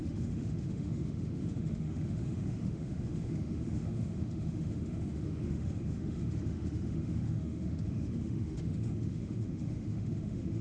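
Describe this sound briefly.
Steady low drone of a Boeing 737 Next Generation's CFM56-7B turbofan engines and rushing airflow, heard inside the cabin shortly after takeoff.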